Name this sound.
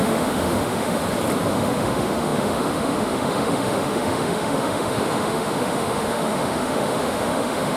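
waves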